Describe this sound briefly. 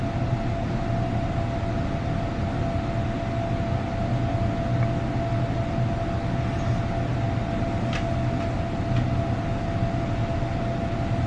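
Steady background room noise.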